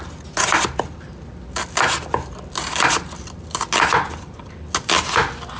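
A chef's knife slicing through an onion and tapping down on a wooden cutting board, a crisp knock roughly every second, some strokes in quick pairs.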